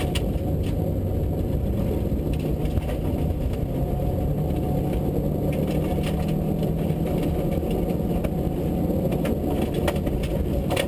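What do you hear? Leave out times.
Rally car engine running hard, heard from inside the caged cockpit, its revs rising and falling through gear changes. Gravel and stones clatter against the underbody throughout.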